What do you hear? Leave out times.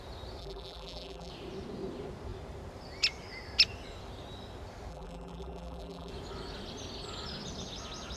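Great spotted woodpeckers calling at a nest hole.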